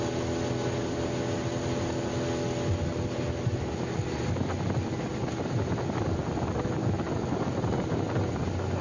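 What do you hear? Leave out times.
Speedboat engine running steadily under way, with a rush of wind and water over it.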